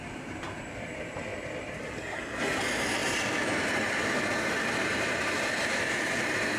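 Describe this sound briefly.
Propane roof torch burning at full flame with a loud, steady rush as it chars wood.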